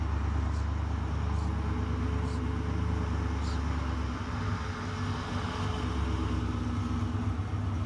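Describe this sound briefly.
A 1956 Chevrolet Bel Air Nomad wagon's engine running with a steady deep rumble as the car drives past.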